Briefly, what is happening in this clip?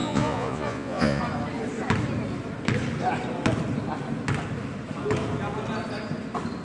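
Basketball bouncing on a hardwood gym floor during play, a run of sharp thuds at uneven spacing, with short high sneaker squeaks and the voices of players and spectators around it.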